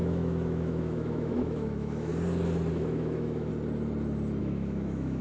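Motorcycle engine running under way while riding. The engine note drifts slowly and dips briefly twice, about one and a half seconds in and again near the end.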